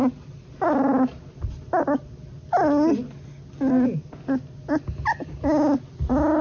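A 3-week-old golden retriever puppy trilling: a string of about ten short pitched calls, several gliding down in pitch, ending in a longer call near the end.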